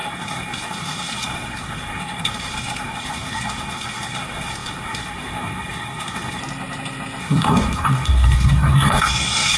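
Fadal VMC5020A CNC vertical mill humming steadily at idle, then starting an automatic tool change: a sharp clunk about two-thirds through as the umbrella carousel tool changer swings in toward the spindle, mechanical rattling, another sharp knock, and a loud rushing hiss near the end.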